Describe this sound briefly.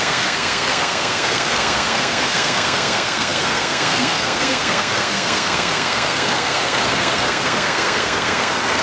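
Creek cascading over rocks below a waterfall: a steady, even rush of running water.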